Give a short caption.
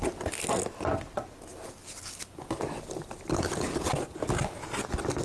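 Unboxing handling sounds: a knife slitting packing tape on a cardboard box, cardboard flaps scraping and tearing, and foam packing peanuts rustling and tumbling onto a wooden tabletop, with many small taps and scrapes.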